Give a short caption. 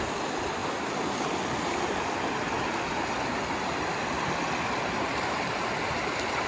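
Shallow, fast mountain river running over a stony bed: a steady rush of water.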